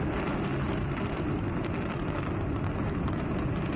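Controlled demolition of a high-rise tower block: a loud, continuous rumble with dense crackling as the charges fire and the tower comes down.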